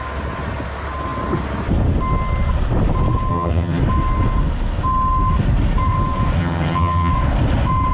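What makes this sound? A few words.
backup alarm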